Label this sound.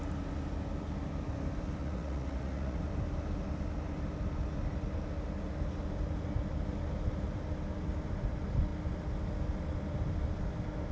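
truck engine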